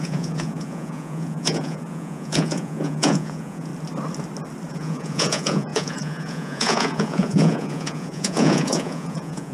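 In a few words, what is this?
scrap metal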